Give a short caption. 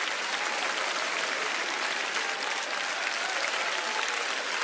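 A crowd applauding steadily, with faint crowd voices mixed in.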